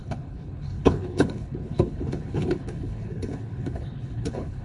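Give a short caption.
Irregular sharp clicks and taps of a T-handle socket wrench working a tail-lamp mounting bolt into a Toyota Avanza's body, metal on metal with the lamp housing knocking.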